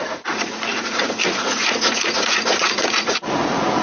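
Irregular small metallic clicks and taps of a hand tool loosening the nuts that hold a pinball back box speaker, with a faint steady hum under them. The clicks stop abruptly about three-quarters of the way through.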